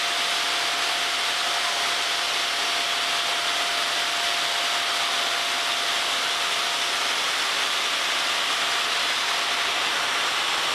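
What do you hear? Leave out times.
Water-cooled diamond saw blade of an SYQ-600 manual stone cutting machine running steadily as it cuts through a stone slab.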